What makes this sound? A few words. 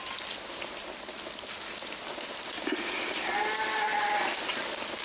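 livestock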